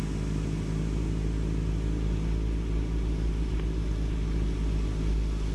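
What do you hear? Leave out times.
Motorcycle engine running steadily at road speed.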